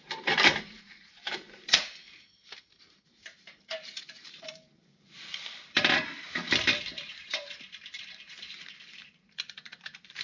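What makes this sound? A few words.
power ratchet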